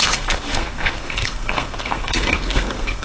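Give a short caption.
Close-miked eating of boiled crayfish: shells cracking and crunching between the teeth and fingers, many sharp irregular clicks, with wet chewing in between.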